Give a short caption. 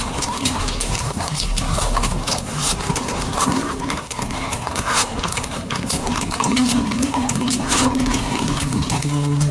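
A person chewing and smacking their lips while eating rice and chicken by hand: a dense run of wet mouth clicks, with a low hum underneath.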